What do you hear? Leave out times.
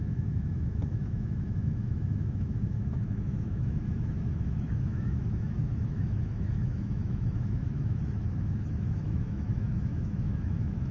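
Steady rumble of engine and airflow noise inside a Boeing 787 cabin on its descent to land, with a faint thin whine held above it.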